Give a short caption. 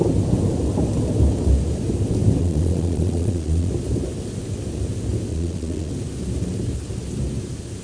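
Thunder rumbling.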